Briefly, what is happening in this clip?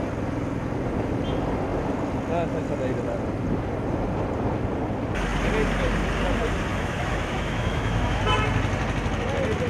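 Street traffic noise with people's voices in the background.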